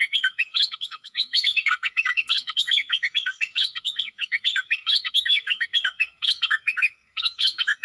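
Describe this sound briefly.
Caged bulbul decoy bird singing: long runs of rapid, chattering chirps broken by short pauses, with a few brief phrases between the longer runs.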